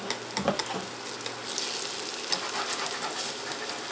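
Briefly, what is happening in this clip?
Sliced red onion sizzling as it sautés in hot oil in a ceramic-coated frying pan, stirred with a wooden spatula.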